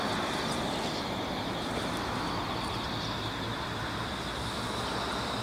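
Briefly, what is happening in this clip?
Steady outdoor ambience: distant road traffic hum, with a steady high-pitched trill over it and a single faint click.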